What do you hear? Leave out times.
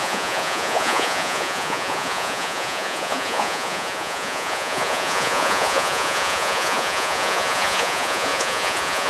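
Shallow creek water running steadily over a rocky bed.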